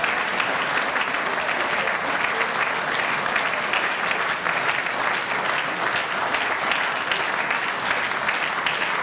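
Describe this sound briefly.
Large audience applauding steadily.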